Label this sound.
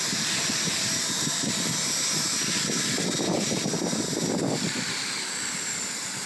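RC helicopter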